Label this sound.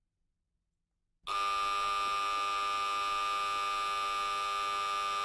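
buzzer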